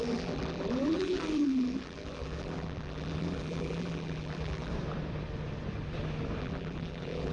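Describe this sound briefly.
Honda CBR600F4's inline-four engine under way with wind rushing over the microphone.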